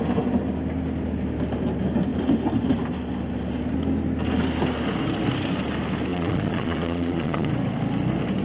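Front-end loader's diesel engine running steadily under load as the bucket is driven into a pile of crushed stone; from about four seconds in, the scrape and rattle of gravel filling the bucket joins the engine.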